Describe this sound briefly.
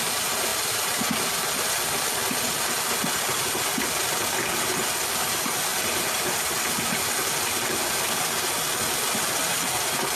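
A steady, even hiss, with occasional faint clicks and taps of fingers picking the soft bones out of canned salmon in a stainless steel bowl.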